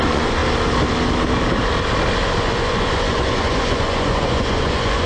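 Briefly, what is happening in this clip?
Motorcycle engine running steadily on the move.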